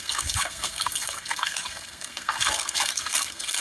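Shallow muddy water trickling and running through a small dug channel, with irregular small splashes and clicks.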